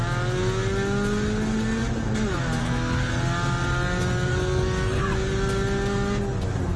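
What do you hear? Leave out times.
Competition car engine accelerating hard through the gears.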